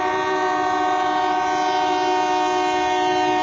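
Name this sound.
train horn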